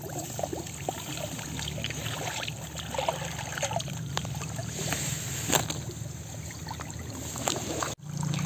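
Water sloshing and small irregular splashes as a person wades in a shallow, lily-covered pond and gropes under the water with his hands. The sound drops out briefly near the end.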